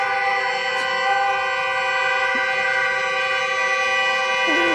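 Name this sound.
car horn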